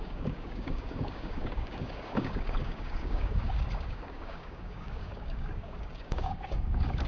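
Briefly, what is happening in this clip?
Wind buffeting the microphone over water sloshing against a kayak's hull.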